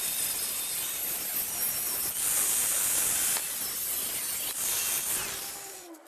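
Angle grinder with a thin metal-cutting disc cutting through an aluminium sliding-door guide rail: a steady, high-pitched grinding hiss. It stops and fades out about five and a half seconds in, once the rail is cut through.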